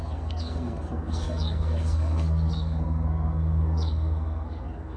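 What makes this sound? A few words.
bird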